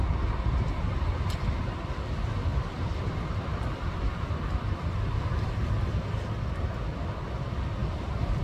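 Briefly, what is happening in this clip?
Strong storm wind gusting over the microphone.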